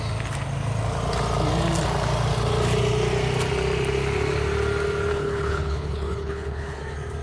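A motor vehicle engine running with a steady low rumble and hum, getting a little louder about three seconds in and easing off toward the end.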